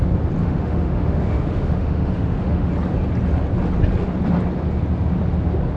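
Wind on the microphone and sea water washing against breakwater rocks, over a steady low hum.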